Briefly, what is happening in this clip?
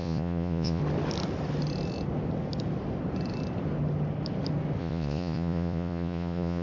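Steady low hum, like a distant engine, under wind and sea noise.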